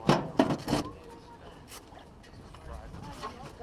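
Racing seat harness being fastened: three sharp metallic clicks within the first second as the latch and straps are worked, then quieter handling.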